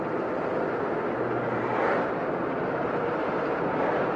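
Steady road, engine and wind noise inside a moving vehicle's cabin, with a brief swell about two seconds in.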